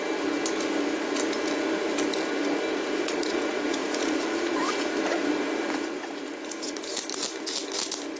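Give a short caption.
Steel flywheel bolts and lock tab clinking as the bolts are fitted by hand into the crankshaft flange.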